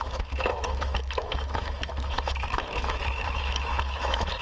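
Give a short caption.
Mountain bike riding over a rocky trail: dense, irregular rattling and clicking of the bike and its tyres over rock, with heavy wind rumble on the camera microphone.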